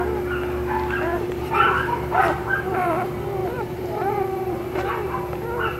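Newborn Great Pyrenees puppies squeaking and whimpering: many short, high squeaks that slide up and down, loudest about one and a half to two and a half seconds in, over a steady low hum.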